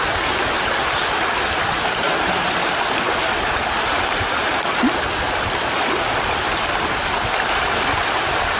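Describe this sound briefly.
River in flood rushing steadily.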